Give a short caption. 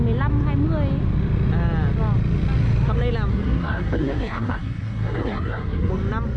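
People talking.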